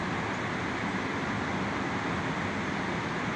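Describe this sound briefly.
Steady, unbroken rush of Huron River water spilling over the Peninsular dam.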